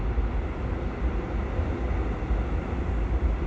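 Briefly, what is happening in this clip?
Seoul Metro Line 3 train passing through an underground station without stopping, heard from the platform behind screen doors: a heavy, steady rumble of wheels on track.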